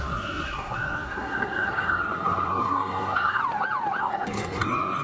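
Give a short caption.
Emergency vehicle siren.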